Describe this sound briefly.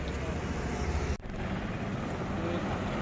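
Road traffic on a highway.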